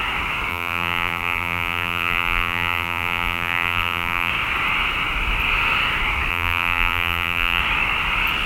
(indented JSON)
{
  "title": "Lingueglietta Imperia, Italien - Nightfrogs",
  "date": "2013-06-03 23:23:00",
  "description": "At night in the small village Lingueglietta. You hear lots of frogs and no cars",
  "latitude": "43.87",
  "longitude": "7.93",
  "altitude": "308",
  "timezone": "Europe/Rome"
}